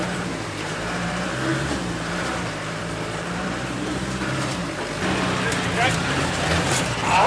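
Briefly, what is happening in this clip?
Land Rover engine heard from inside the cab, driven hard off-road, its pitch rising and falling over and over as the throttle is worked.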